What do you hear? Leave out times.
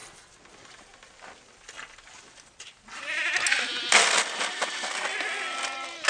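Goats bleating with quavering calls, several times.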